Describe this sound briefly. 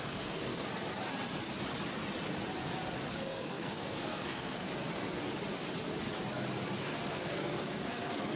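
Steady machine noise with a high hiss from a large horizontal stator coil winding machine running on a factory floor, with no distinct rhythm and a couple of mild swells in level.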